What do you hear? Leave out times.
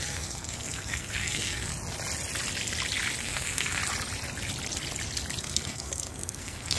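Water sprinkling steadily from a watering can's rose onto wet potting mix and seedling leaves, a soft, even spatter.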